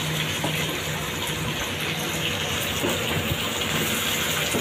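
Onions and a ground masala paste sizzling in oil in a nonstick frying pan as they are stirred with a spatula: a steady hiss with a few faint scrapes of the spatula.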